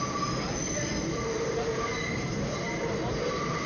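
New York City Subway C train running through a tunnel, a steady loud rumble of wheels on rail. High-pitched wheel squeal rises and fades over it several times.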